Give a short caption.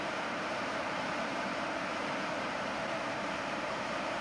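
Simjet 1200 model jet turbine running steadily: an even rush of exhaust noise with a faint high whine above it.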